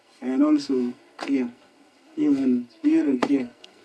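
Speech only: a man's voice in several short phrases, in words the recogniser did not write down.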